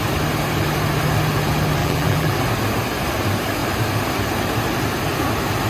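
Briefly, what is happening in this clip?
Water pouring over a low river weir, a steady rush of whitewater.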